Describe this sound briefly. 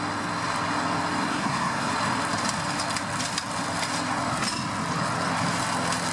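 Flail hedge cutter on the arm of a New Holland 8360 tractor chopping hedge branches: continuous crackling and snapping of wood over the steady running of the tractor's diesel engine.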